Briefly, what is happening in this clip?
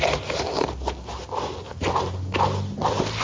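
Sneaker handled close to the microphone: fingertips tapping and scratching on the shoe and fiddling with its laces, in a busy, irregular run of small taps and crackly scrapes.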